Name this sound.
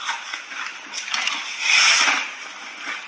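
ice chewing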